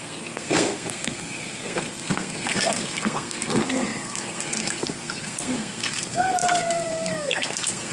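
Water trickling and dripping in a shallow inflatable kiddie pool as a toddler moves about in it, with scattered light clicks. A single falling call, just over a second long, comes about six and a half seconds in.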